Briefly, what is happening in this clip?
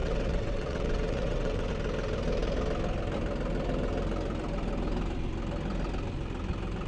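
Tractor diesel engine running steadily close by, pulling a mounted Lemken hydraulic reversible plough through the soil.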